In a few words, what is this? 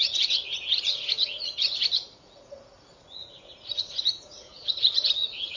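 bird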